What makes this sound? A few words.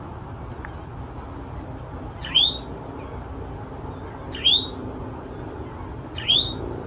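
eastern towhee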